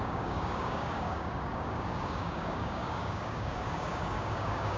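Steady hum of distant road traffic, with lorries and cars moving below.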